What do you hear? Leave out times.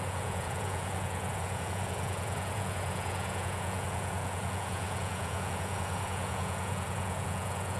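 Palesse GS12 combine harvesters working: a steady drone of engines and threshing machinery.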